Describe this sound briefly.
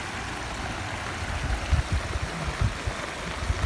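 Rushing floodwater spilling over an eroded bank into a swollen, muddy backyard stream: a steady, even rush.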